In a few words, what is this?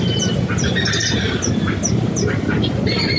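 bird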